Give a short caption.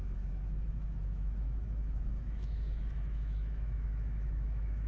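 London double-decker bus heard from its upper deck.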